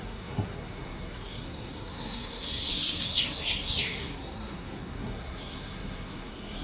Naujasodis, Lithuania, gurgling at excrement tank
excrement tank buried in ground - passing by I heard some strange gurgling and so it is:)